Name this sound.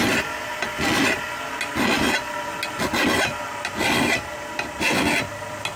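file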